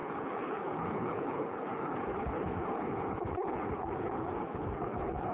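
River whitewater rushing and churning right beside the microphone, a loud steady wash, with wind buffeting the microphone.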